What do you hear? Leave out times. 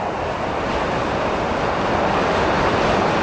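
Strong, gusty wind blowing steadily.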